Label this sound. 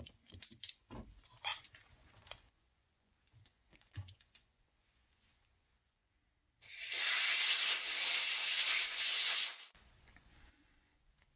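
heat gun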